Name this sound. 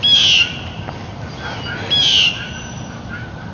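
bird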